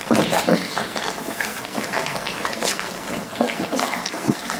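Litter of three-week-old flat-coated retriever puppies eating soft food from steel bowls: many small, irregular, overlapping smacking and lapping sounds.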